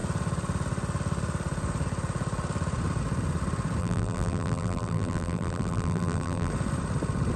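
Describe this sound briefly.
Coleman minibike's small single-cylinder four-stroke engine idling steadily at a stop.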